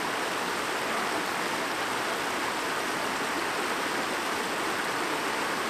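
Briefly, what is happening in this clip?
Shallow stream water rushing steadily over a low rocky step, a constant splashing rush.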